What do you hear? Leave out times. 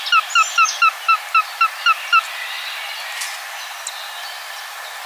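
Other birds singing in the surrounding woodland throughout, and a Eurasian sparrowhawk calling at its nest.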